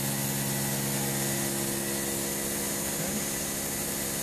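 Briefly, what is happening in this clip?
Hurco VM20i CNC vertical machining center's spindle spinning up under manual spindle-speed control.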